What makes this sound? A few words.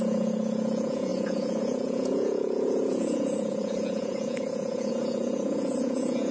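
kite hummer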